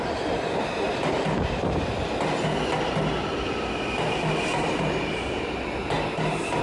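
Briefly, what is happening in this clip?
New York City Subway R142 train pulling into the station and braking to a stop: rhythmic clatter of wheels over rail joints that spreads out as the train slows, over a rumble and a steady high wheel squeal.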